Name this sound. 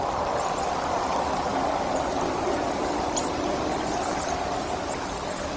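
ambience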